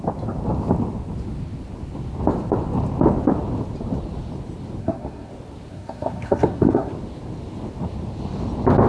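Distant aerial firework shells bursting: muffled bangs in three quick clusters, the last, near the end, the loudest.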